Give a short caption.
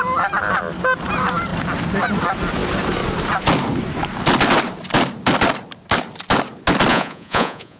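Canada geese honking as a flock comes in over decoys, the calls growing busier.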